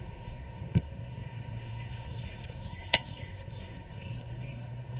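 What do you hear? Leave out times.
Camp cooking gear and food containers being handled.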